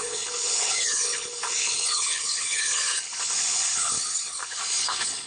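Cordless Makita angle grinder cutting through a steel car muffler. Its whine dips and recovers about once a second as the disc bites into the metal, then stops shortly before the end.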